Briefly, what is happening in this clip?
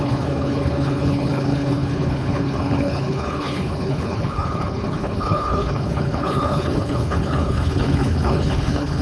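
Liebherr PR 746 crawler dozer's diesel engine running steadily.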